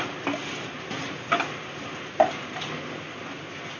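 Wooden spatula scraping and stirring crumbled khoa and poppy seeds in ghee in a hot pan, over a light sizzle of the ghee. A few louder scrapes are spaced about a second apart.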